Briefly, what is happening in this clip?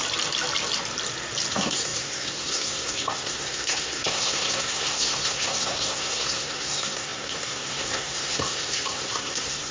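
Bathroom tap running a steady thin stream into a ceramic sink basin, with hands splashing under it while rinsing makeup brushes, making small scattered splashes.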